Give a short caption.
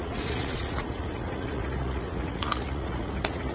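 Eating sounds: a plastic spoon clicking and scraping against a plate, with chewing, over a steady low hum.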